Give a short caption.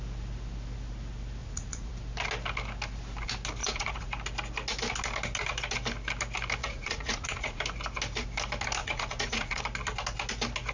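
Typing at about 60 words a minute on a BTC 5369 keyboard, whose keys are linear springs over foam-and-foil switches. A few single key presses come first.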